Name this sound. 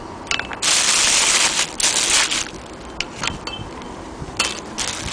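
plastic bag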